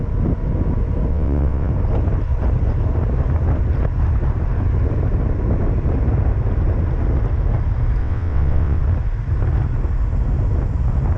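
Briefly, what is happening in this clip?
Wind rushing and buffeting over the microphone of a bicycle-mounted camera as the bike rolls fast on asphalt.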